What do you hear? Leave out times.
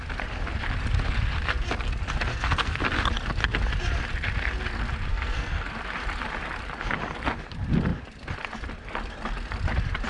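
Mountain bike descending a rocky dirt trail: wind buffeting the camera microphone, with the tyres rumbling and the bike rattling over rock.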